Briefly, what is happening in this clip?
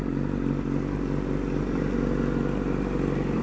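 2007 Suzuki GSX-R 600 inline four-cylinder engine idling steadily on an engine test.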